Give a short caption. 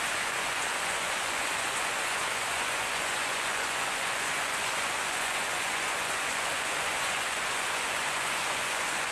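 Steady rain falling on grass, leaves and puddled ground, an even hiss that holds at one level throughout.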